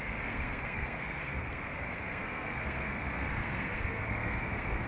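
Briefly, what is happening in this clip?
Steady hum of city traffic on a busy road below, with wind buffeting the microphone as a fluttering low rumble.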